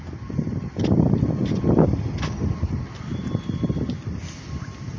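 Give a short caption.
Wind buffeting a phone microphone outdoors, a loud uneven low rumble that swells and eases.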